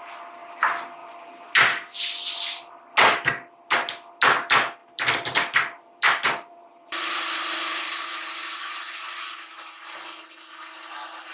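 A gloved hand sweeping dust off a solid-timber panel: about a dozen quick swishes and knocks. About six and a half seconds in, the sound cuts to a steady running shop machine with a thin high whine, slowly fading.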